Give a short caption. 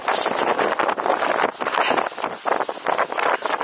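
Snow shovel scraping and crunching through snow in a dense, irregular run of strokes, with wind buffeting the microphone.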